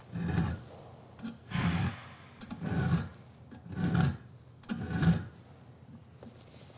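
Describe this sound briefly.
Small hand file stroking across the steel cutting lip of an auger bit held in a vise, sharpening the lip.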